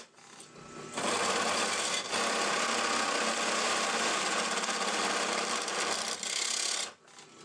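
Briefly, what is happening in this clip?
Drill press running and its twist bit cutting holes through the steel shell of a semi-truck oil filter.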